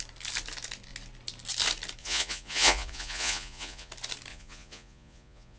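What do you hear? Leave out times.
Foil wrapper of a Chronicles Draft Picks basketball card pack being torn open and crinkled.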